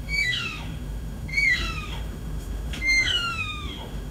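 Elk calling: three high, squealing mews, each falling in pitch over about half a second, spaced about a second and a half apart.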